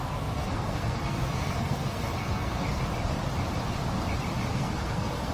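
Steady outdoor background noise with a low rumble, and faint, repeated high chirps that stop about a second before the end.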